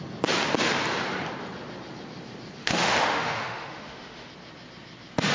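Aerial firework shells bursting: a close pair of bangs about half a second in, another about two and a half seconds in and one near the end, each trailing off in a long rolling echo.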